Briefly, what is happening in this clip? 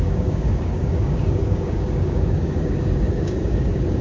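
Steady low roar of a passenger jet heard from inside the aircraft.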